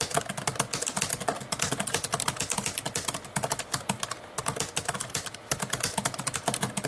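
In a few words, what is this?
typewriter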